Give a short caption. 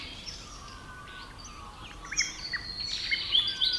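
Several wild Australian birds calling and singing over one another.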